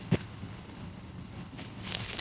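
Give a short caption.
Dry hay rustling and crackling as gloved hands dig into a round hay bale to pull out its strings.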